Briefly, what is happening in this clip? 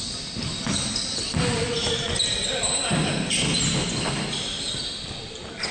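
A basketball bouncing on a hardwood gym floor with repeated sharp thuds, and sneakers giving short, high squeaks. The sound echoes in a large indoor hall.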